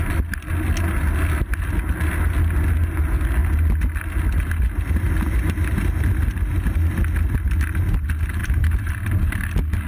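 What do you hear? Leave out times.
Wind buffeting and road rumble on a bicycle's seat-post-mounted GoPro while riding.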